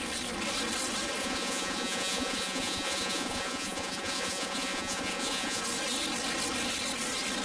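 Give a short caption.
A loud, harsh, steady drone of many held tones over a noisy hiss, with no change in pitch or level.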